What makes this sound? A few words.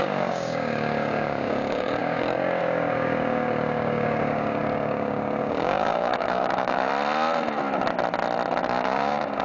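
motorcycle engine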